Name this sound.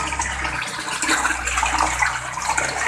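running water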